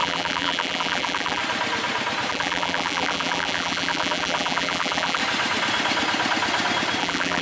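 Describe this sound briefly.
Vehicle engine idling close by, a steady, fast clatter that does not change.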